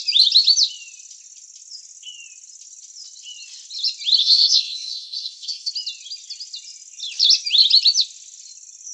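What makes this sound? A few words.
songbird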